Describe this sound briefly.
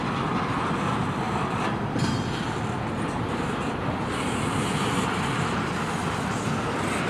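Double-stack intermodal freight train's loaded well cars rolling past close by, a steady rumble and clatter of steel wheels on the rails.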